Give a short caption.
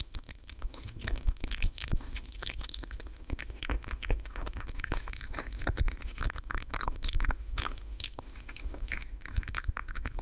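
ASMR mouth sounds close to the microphone: a dense, irregular run of short wet clicks and smacks.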